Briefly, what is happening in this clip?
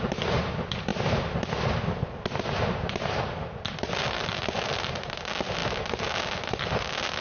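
GIMAT TB222 Tropic fireworks battery (cake) firing: a rapid run of launch thumps and bursts with dense crackling.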